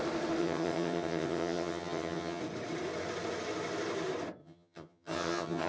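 Power drill boring a hole through the sheet metal, running steadily, then stopping about four and a half seconds in. Two short bursts follow as the hole is finished.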